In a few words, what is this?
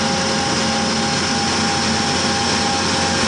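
directional drill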